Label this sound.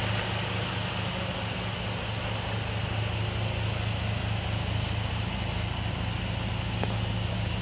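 car engine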